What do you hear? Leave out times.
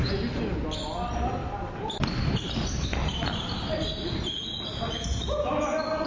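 A basketball being dribbled on a hardwood gym floor, with players' voices calling out in the big hall.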